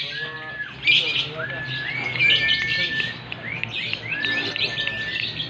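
Lovebirds chattering and chirping in their cages, several at once, with held whistle-like notes that step up in pitch a few times.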